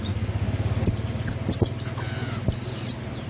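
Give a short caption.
Pin-tailed parrotfinch singing.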